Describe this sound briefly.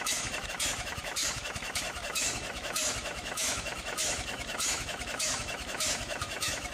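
7HP Sunshine single-cylinder stationary engine running steadily.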